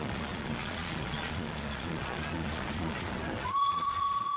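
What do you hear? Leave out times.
Footplate of a WP class 4-6-2 steam locomotive under way: a steady rumble and hiss.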